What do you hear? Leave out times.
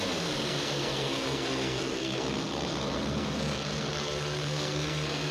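Speedway motorcycle engines revving loudly, their pitch swinging up and down.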